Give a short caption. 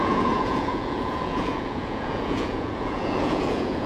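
Freight train passing at speed.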